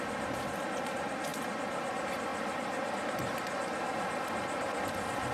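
Steady outdoor ambience: an even hiss with faint insects chirping in a quick repeating pattern, and a few light clicks.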